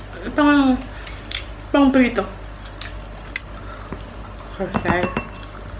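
Tableware during a meal: a few light clicks and clinks of dishes and a glass bowl, along with three short vocal sounds from the diners.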